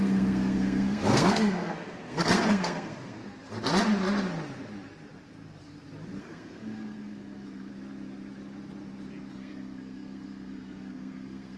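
Aston Martin One-77's V12 engine running, blipped three times in quick succession, each rev rising sharply and falling back, then settling to a quieter steady idle.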